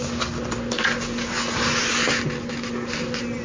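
Photobook page being turned by hand: a few sharp paper clicks about half a second in, then a swishing rustle as the page goes over, with smaller paper ticks after. A steady low hum sits underneath.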